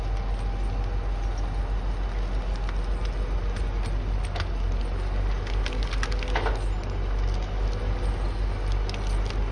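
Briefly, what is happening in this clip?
A wheeled logging machine's diesel engine running with a low, steady drone, while wood cracks and snaps around it in sharp, scattered cracks.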